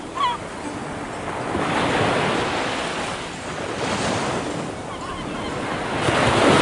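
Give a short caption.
Surf washing onto the beach in slow swells, with gulls calling in rapid runs of short, repeated notes in three bouts.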